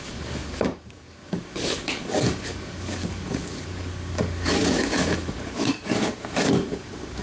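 Cardboard shipping box being handled on a tabletop: a sharp knock about half a second in, then irregular scraping and rubbing of cardboard, loudest a little past the middle and again near the end.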